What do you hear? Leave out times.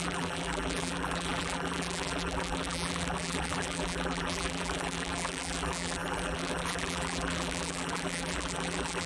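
Loud, steady rush of wind over the microphone of a motorcycle moving at highway speed, with a faint low engine hum underneath.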